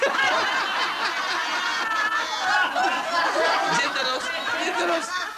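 A studio audience laughing, many voices overlapping, running steadily for several seconds before dying down near the end.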